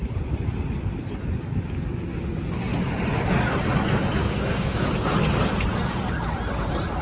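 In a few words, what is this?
siren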